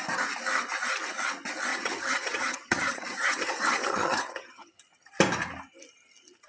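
Metal spoon stirring soup fast in a metal pot, scraping and clinking against the sides, the egg-drop stir just after beaten egg goes in. The stirring stops about four and a half seconds in, followed by a couple of sharp knocks.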